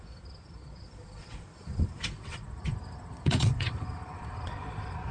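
A small cabinet door being opened: a few soft knocks, then a sharp double click of its catch about three and a half seconds in.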